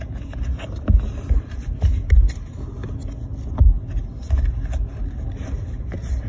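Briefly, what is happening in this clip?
Plastic recoil starter housing and rope pulley of a Stihl trimmer handled and turned by hand, giving irregular clicks, knocks and scrapes.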